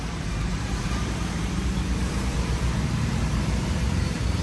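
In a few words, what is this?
motor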